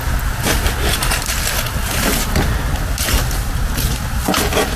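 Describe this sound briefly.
Wood fire crackling in a steel fire pit.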